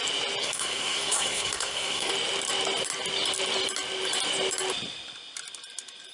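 Ratchet-head torque wrench clicking as it tightens sprocket bolts on a motorcycle wheel hub: a string of sharp, irregular metallic clicks over a faint steady hum, cutting off about four and a half seconds in.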